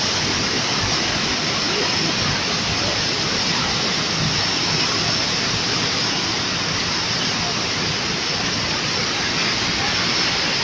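Sea waves washing over and around rocks along the shore, a steady rushing noise.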